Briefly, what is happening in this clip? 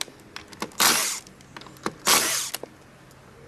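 Hand or power tools at work on an ATV wheel in about a dozen short, irregular bursts as the front wheel is taken off.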